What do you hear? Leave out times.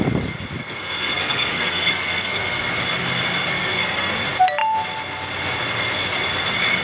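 Surgical gauze rolling machine running steadily, its rollers and drive making a constant clattering noise with a steady high whine.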